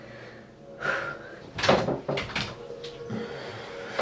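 A person getting up out of a bathtub in a small bathroom: a breathy sound about a second in, then several sharp knocks and bumps.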